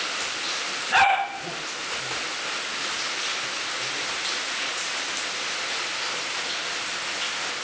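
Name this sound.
dog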